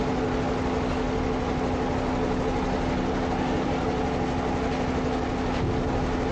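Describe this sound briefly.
Sawmill machinery running steadily: a constant drone of even pitch that does not rise or fall, with a few faint knocks.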